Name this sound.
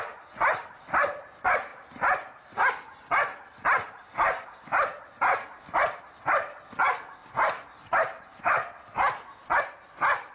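dog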